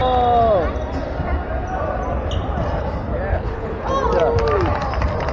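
Basketball being dribbled on a hardwood gym floor, repeated sharp bounces amid the clatter of players running, with spectators' voices shouting across the hall.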